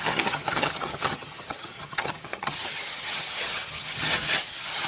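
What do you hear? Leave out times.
Thin plastic bags and packaging crinkling and rustling as rice cakes are handled and bagged.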